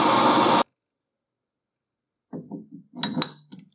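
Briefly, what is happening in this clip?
Vertical milling machine running.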